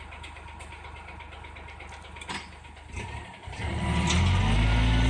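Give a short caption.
Diesel engine of a loaded ten-wheel dump truck idling steadily.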